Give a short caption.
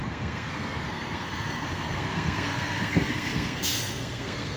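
KamAZ truck with a drawbar trailer driving past close by, its engine and tyre noise building as it nears.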